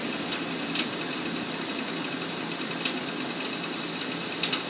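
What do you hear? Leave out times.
A pan of water heating close to the boil on a stove.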